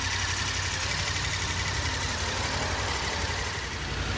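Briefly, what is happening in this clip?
KTM 1290 Super Adventure S's 1301 cc V-twin engine idling steadily, with a deep low hum.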